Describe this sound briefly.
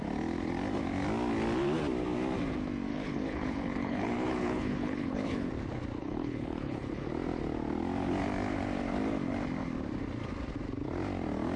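Yamaha YZ450FX's 450 cc single-cylinder four-stroke engine running while the bike rides on, its revs rising and falling continuously under the throttle.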